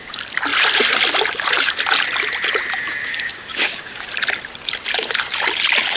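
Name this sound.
dog drinking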